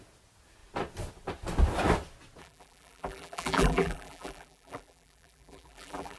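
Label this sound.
thumps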